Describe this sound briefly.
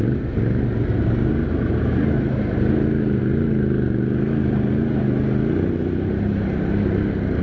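Yamaha Grizzly 700 ATV's single-cylinder engine running steadily as it rides along a trail, its pitch wavering slightly with the throttle, with no hard revving.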